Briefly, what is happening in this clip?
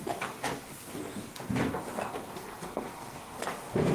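Wooden chess pieces set down on a wooden board and chess clock buttons pressed during a rapid game: several separate sharp knocks and clicks.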